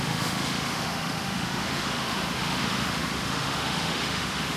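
Steady low rumbling background noise with no distinct sounds standing out.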